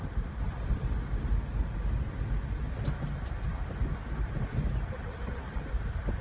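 A car on the move: a steady, loud low rumble of road and wind noise, with a few faint ticks.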